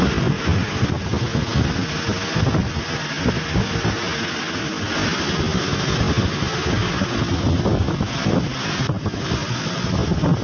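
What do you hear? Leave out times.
Wind buffeting the microphone over the steady running and road noise of a moving vehicle.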